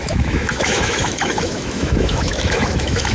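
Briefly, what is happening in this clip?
River water lapping and splashing around a small pontoon boat, with uneven gusts of wind rumbling on the microphone.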